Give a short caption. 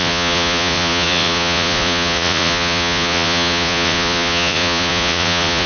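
Steady rain falling on forest leaves and a wet road, an even hiss, with a bird giving short high chirps now and then.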